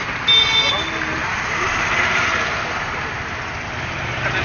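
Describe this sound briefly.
Street traffic with motorcycles passing and vehicle horns tooting several times.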